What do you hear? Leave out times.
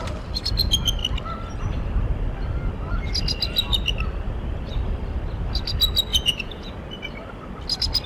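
A bird calling close by in about six short, rapid trills. Each trill is a quick run of high notes falling slightly in pitch, with pauses between them.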